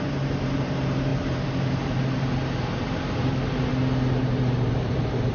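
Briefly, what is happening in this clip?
Slick 540 aerobatic aircraft's Lycoming flat-six engine and propeller running at high power, heard from inside the cockpit with air rushing past.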